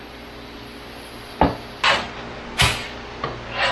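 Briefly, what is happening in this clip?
A quick series of kitchen sounds: a few knocks of utensils on the counter.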